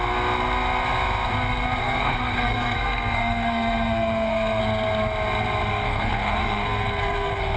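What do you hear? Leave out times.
Ferrari 458 Challenge's 4.5-litre V8 heard from inside the cockpit at speed, its pitch rising and falling as it accelerates, shifts and slows for corners.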